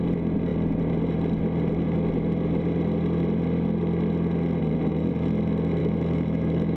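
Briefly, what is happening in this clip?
Honda dirt bike engine running steadily at road speed.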